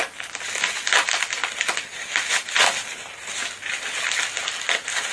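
Bubble wrap and packing tape crinkling and crackling as a small bubble-wrapped package is cut open and pulled apart by hand, with irregular sharp crackles, the loudest right at the start.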